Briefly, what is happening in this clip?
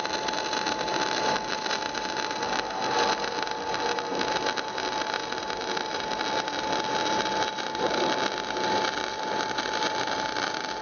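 MIG/MAG welding arc from a 500-amp semi-automatic welder, burning continuously with a steady crackling hiss while a fillet weld is laid in the flat 'boat' position. A steady high tone runs under it.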